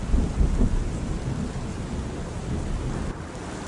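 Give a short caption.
Steady heavy rain with rolling thunder.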